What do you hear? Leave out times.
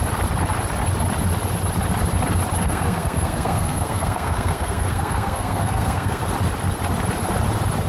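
Express river passenger boats running at speed: a steady heavy engine drone under the rush of wake water and wind.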